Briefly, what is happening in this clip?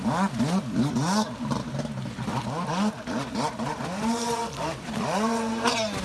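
Kawasaki 550 stand-up jet ski's two-stroke twin engine revving up and down again and again under quick throttle blips, each rev rising and falling in pitch. Water spray hisses beneath it.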